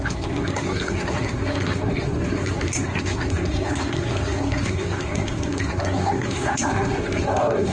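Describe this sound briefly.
Steel toenail nippers snipping thickened toenails.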